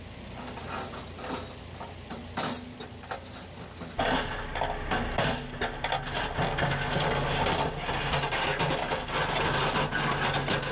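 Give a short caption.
Diesel engine running steadily beneath metal clanks, creaks and scrapes as a bent steel-mesh food plot drag is pulled back toward straight between a mini excavator's bucket and a tractor's loader bucket on gravel.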